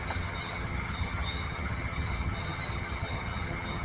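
Steady low rumbling background noise with faint steady high-pitched tones above it, and no speech.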